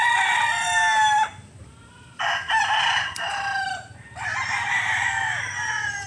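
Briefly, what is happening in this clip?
Roosters crowing.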